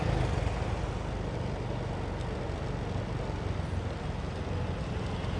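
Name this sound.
street traffic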